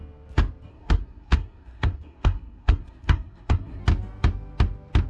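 A handheld lemon squeezer used as a mallet, beating raw conch meat on a plastic cutting board: a steady run of sharp blows, about two a second, to tenderize the meat and finish killing it.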